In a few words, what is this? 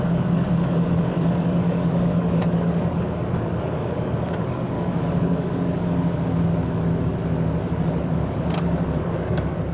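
car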